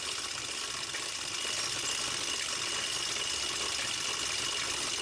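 Steady mechanical whirr and hiss with a faint high whine and light irregular ticking, with no voice.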